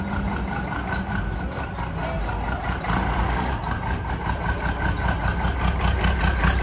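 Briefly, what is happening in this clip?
Formula Truck racing truck's diesel engine idling with a steady, rapid low pulse while the truck is moved slowly at low speed.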